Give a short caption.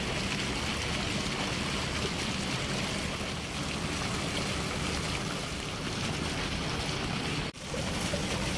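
Fountain water splashing into its basin.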